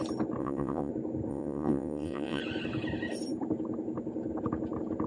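Spinning reel being cranked in short spells, about a second each, over a steady engine hum.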